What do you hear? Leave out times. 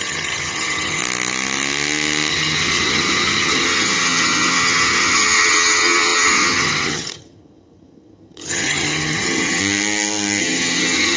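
Palm-controlled pneumatic engraving handpiece running, its air-driven piston hammering the graver rapidly as it cuts into a brass plate, making a steady buzz.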